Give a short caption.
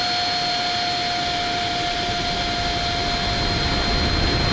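Engine of a radio-controlled F-86 Sabre model jet spooling up for takeoff. A whine dips.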